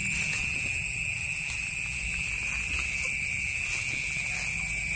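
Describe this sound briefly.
Steady, high chirring chorus of night insects, with a low rumble and faint rustles from people walking and handling the camera.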